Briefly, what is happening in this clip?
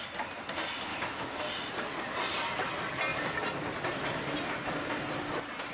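S&DJR 7F 2-8-0 steam locomotive No. 53808 working a passenger train past.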